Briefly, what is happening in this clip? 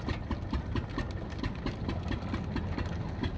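Engine-driven sugarcane crushing mill running, the engine beating in an even, rapid pulse as the geared rollers turn.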